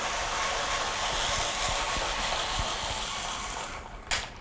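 Hand-cranked apple peeler turning a Granny Smith apple while its blade shaves off the peel, a steady shaving noise that dies down about four seconds in, followed by a sharp click.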